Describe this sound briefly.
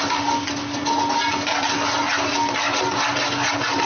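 A metal slotted spoon scraping and stirring a granular mixture frying in an aluminium cooking pot, with a continuous sizzle and repeated scrapes against the pot, over a steady hum.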